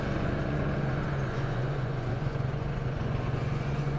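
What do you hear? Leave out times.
An ATV engine running steadily as the quad bike travels along a trail, its pitch rising and falling a little with the throttle, over a steady rush of noise.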